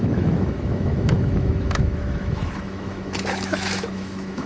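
Wind buffeting the camcorder microphone over open water, with a low rumble that fades about halfway through. There are a couple of sharp clicks and then, a little past three seconds in, a short noisy burst.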